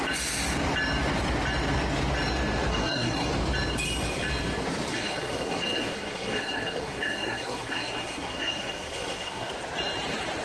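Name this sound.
freight train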